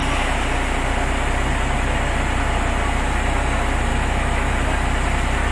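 Engine of a heavy lifting machine running steadily while it hoists a container van on cables, a constant low hum with no change in pitch.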